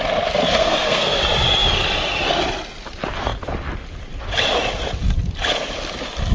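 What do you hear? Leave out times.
Arrma Talion RC truggy's brushless electric motor whining, its pitch shifting with the throttle, with tyres scrabbling on loose volcanic gravel.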